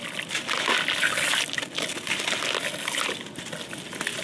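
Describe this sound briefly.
Wet sandy concrete chunks crumbled and squeezed by hand over a basin of water, grit and crumbs falling and splattering into the water in an uneven, crackling stream.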